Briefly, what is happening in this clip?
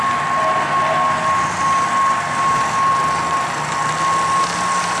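Bowser HO-scale ALCO C-636 model locomotive running along the track, its motor and truck gears whirring steadily with wheel noise on the rails. The model is new, with little run time.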